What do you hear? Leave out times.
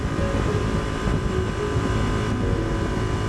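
2023 Honda Transalp's 755 cc parallel-twin engine running at a steady pace while riding, with rushing wind and road noise underneath.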